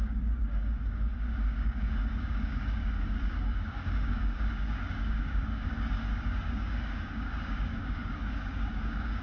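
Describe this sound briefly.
Steady wind buffeting the microphone of a camera mounted on a moving car, over a deep rumble of the car running along a gravel track.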